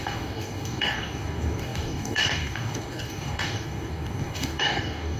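Wooden spatula knocking against a ceramic bowl and pan as raw shrimp are scraped out into melted butter: five short clinks, about one every second or so.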